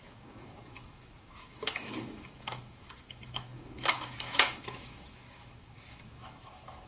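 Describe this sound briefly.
Light plastic clicks and taps from a toy train caboose being handled.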